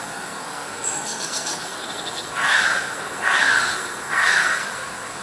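A crow cawing three times, each harsh call about half a second long and slightly falling, roughly a second apart. Just before, a small songbird gives a brief high trill.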